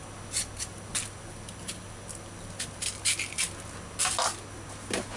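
Kitchen knife paring the peel off green banana and yam, with peelings dropping into a plastic bag: a scatter of short scrapes and rustles, the loudest pair about four seconds in.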